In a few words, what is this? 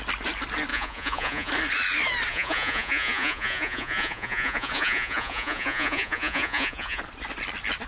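duck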